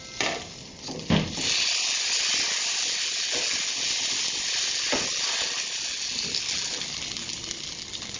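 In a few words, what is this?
sizzling food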